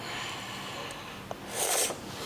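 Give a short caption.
A few light plastic clicks of keyboard switches and keycaps being handled and pressed into place.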